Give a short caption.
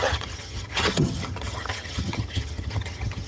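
Packaging being handled.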